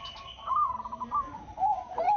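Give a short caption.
Zebra dove (perkutut bangkok) cooing.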